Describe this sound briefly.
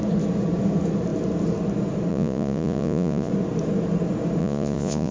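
Steady low mechanical rumble and hum, unchanging throughout, with a couple of faint clicks.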